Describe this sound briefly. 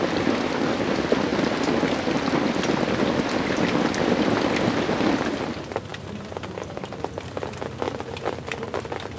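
Steady rain falling, a dense hiss of drops spattering on surfaces.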